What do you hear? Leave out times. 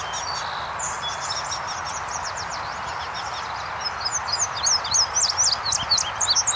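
Male indigo bunting singing.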